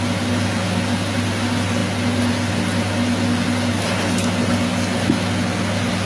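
Steady low mechanical hum, with one short click about five seconds in.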